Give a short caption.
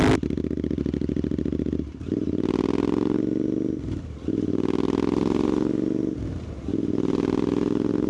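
Royal Enfield 650 parallel-twin running through a Red Rooster aftermarket exhaust while the motorcycle is ridden. The engine note climbs through the gears and drops at each change.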